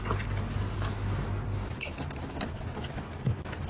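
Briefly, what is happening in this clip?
Irregular clicks and snaps of the DJI Mini 3 Pro's plastic shell being pressed and fitted together by gloved hands, with handling noise between them.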